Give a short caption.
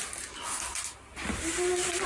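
Cardboard box being opened and unpacked: scattered rustling, scraping and crinkling of cardboard, tape and wrapping paper as the contents are handled.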